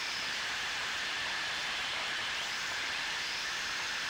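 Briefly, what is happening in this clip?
Onboard sound of an electric Tamiya RC drift car, heard from a camera mounted on the car: a steady hiss with high, steady whining tones from the motor and gears, and a few faint rising and falling whines as the throttle changes.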